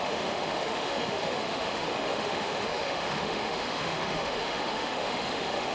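Freight train of enclosed car-carrier wagons passing close by at speed: a loud, steady rumble of steel wheels running on the rails.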